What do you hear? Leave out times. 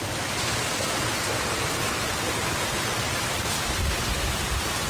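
Steady rush of a mountain stream running over rocks in a small cascade.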